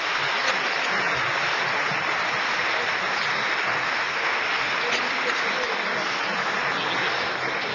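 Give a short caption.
Large audience applauding.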